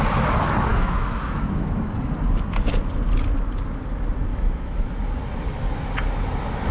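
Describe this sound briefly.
City street traffic heard from a moving bicycle: three cars pass one after another, each swelling and fading, over a steady low rumble.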